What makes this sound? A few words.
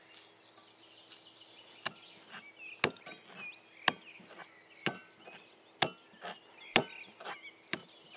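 axe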